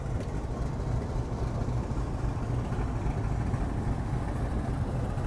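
Diesel locomotive engine running steadily, a low even drone.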